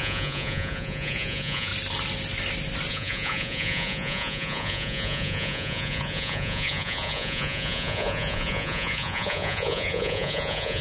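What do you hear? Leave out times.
Kitchen tap running a steady stream into a pot of chopped spinach in a stainless-steel sink, filling it to soak the cut leaves and loosen grit.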